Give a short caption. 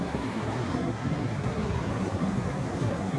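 Rough sea surf breaking and washing up a sandy shore, a steady rushing, with strong wind buffeting the microphone.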